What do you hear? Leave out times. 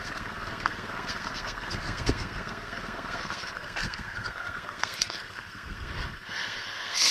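Nitro Sky 125cc pitbike's single-cylinder four-stroke engine running steadily while riding.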